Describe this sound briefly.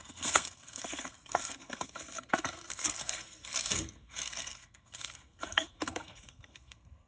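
Plastic bag and cardboard packaging of new tie rod parts being handled, crinkling and rustling in irregular crackles with louder rustles here and there.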